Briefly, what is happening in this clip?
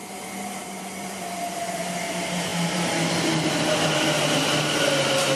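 Class 730 Aventra electric multiple unit running in alongside the platform and slowing.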